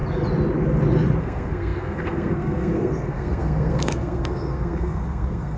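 Outdoor background with a low steady rumble and two sharp clicks about three and a half seconds in.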